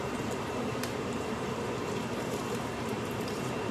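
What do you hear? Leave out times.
Hot oil sizzling steadily in a pot as small dried snakeskin gourami deep-fry, with scattered sharp pops and crackles.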